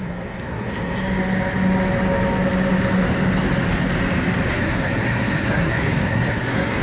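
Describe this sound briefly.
Train approaching and passing close by.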